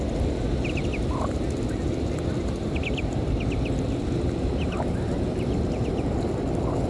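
Muscovy ducklings peeping in short quick runs of two or three notes, several times, over a steady low background noise.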